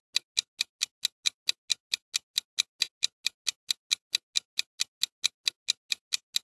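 Countdown-timer clock ticking: sharp, evenly spaced ticks, about four a second.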